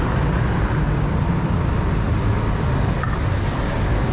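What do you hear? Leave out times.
Street traffic: car engines running and passing in a steady rumble.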